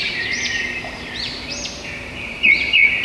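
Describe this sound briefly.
Birds chirping in repeated bursts of short, high chirps, over a faint steady low hum.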